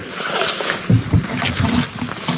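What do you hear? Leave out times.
Handling noise from a camera being picked up and moved about at the back of a car: irregular low rumbles and rubbing.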